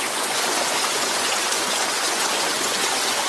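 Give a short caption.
Flowing river water: a steady rushing stream sound.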